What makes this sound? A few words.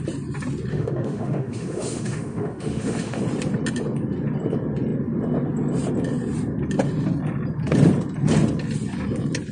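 car interior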